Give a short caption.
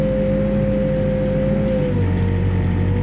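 New Holland backhoe's diesel engine and hydraulics running at working speed while digging a footing trench.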